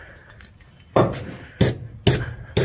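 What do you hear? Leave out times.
Wire brush scrubbing rust and corrosion off a steel axle bolt in back-and-forth rasping strokes.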